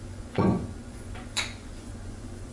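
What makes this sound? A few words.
room tone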